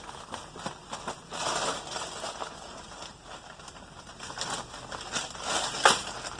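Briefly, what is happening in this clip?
Fabric rustling and crinkling in irregular bursts as gloved hands rummage through the crammed pockets of a pair of military pants and pull out the small items and cables packed inside.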